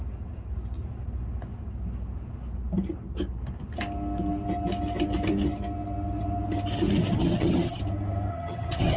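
Sewing machine stitching a seam: a couple of clicks, then from about halfway in a steady whine with the needle's rapid clatter, loudest in two runs near the end.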